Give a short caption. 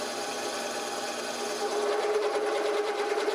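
Carbide drill bit boring into metal, chips coming off, over the steady hum of the drill's motor.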